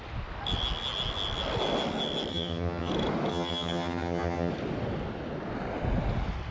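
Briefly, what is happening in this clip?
Wind buffeting the microphone and shallow water sloshing, with a high, steady whine from a spinning fishing reel that comes and goes in stretches while a hooked fish is played on a bent rod.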